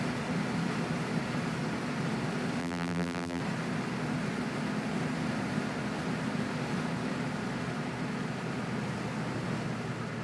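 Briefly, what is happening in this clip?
Inside the cabin of a 1966 Ford Mustang: its 200 cubic-inch inline-six engine running steadily at road speed, with road and wind noise.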